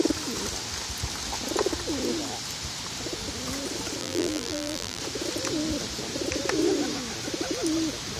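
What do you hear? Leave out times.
Feral rock pigeons cooing over and over, low burbling coos one after another.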